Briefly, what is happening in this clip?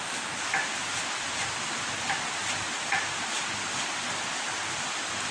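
Steady hiss of rain falling.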